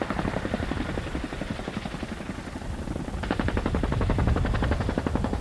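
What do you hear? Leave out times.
Boeing CH-47 Chinook tandem-rotor helicopter flying overhead with a heavy underslung load, its rotor blades beating in a rapid, steady chop.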